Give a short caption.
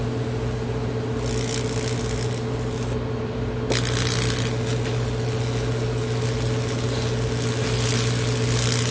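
High-voltage electricity arcing and crackling across the wet wood as a Lichtenberg figure burns into the board. It comes in three stretches.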